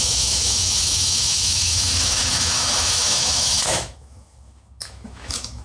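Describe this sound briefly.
Compressed air hissing through an air chuck into a riding mower tire's inner tube as it is inflated.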